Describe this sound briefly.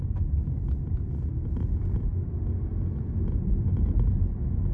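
Car driving along a road, a steady low rumble of tyres and engine, with a few short knocks.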